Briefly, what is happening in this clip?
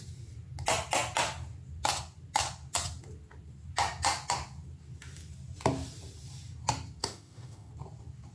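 Knife cutting fresh produce on a cutting board.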